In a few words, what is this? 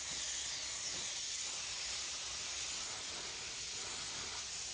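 spray gun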